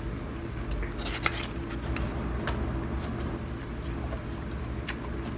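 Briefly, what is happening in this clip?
Close-up chewing of a mouthful of freezer frost, soft snow-like ice giving scattered crisp crunches.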